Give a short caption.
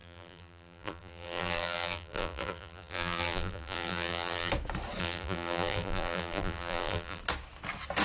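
Paper being handled and rubbed against the work surface.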